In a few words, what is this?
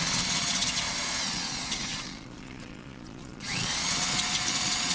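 angle grinder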